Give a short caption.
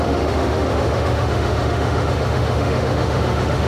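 John Deere tractor engine running steadily at idle, heard from the operator's seat, with an even firing beat.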